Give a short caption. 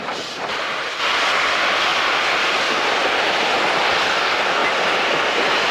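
Steam tank locomotive (a NSW 10 class 2-8-2T) working.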